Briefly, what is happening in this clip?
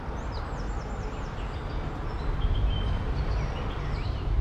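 Guinea pigs chewing crisp water spinach stems: scattered runs of small, fast crunching clicks, over a steady low background rumble.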